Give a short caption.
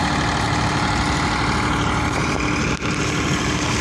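Farm tractor's diesel engine running steadily at idle.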